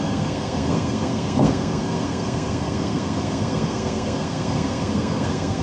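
Cab interior of a DB Class 425 electric multiple unit running along the line: a steady rumble of wheels on track with a faint hum, and a single knock about one and a half seconds in.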